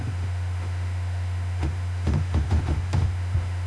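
Computer keyboard keystrokes: a quick run of about half a dozen clicks midway, over a steady low mains hum.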